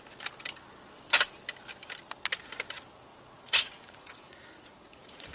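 Loose metal armour plates from a coat of plates clinking and clacking as they are picked up and laid out by hand. A string of light clicks, with sharper clacks about one and a half seconds in and again near four seconds.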